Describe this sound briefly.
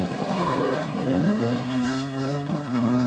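Ford Fiesta rally car's engine running hard at high revs.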